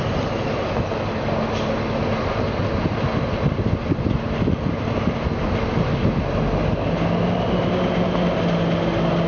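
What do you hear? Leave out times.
Diesel engine of a 1991 International day-cab truck tractor driving off under power, its pitch rising and falling several times as it pulls away. A thin high whine wavers above the engine.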